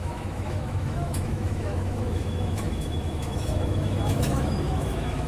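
Busy roadside street ambience: a steady low rumble of traffic under indistinct voices, with a few sharp clicks.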